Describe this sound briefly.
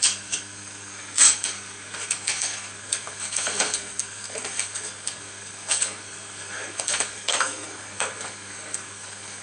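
Film being threaded by hand through a Bell & Howell 8D 655 16mm projector: scattered clicks, taps and rubbing of film and metal parts.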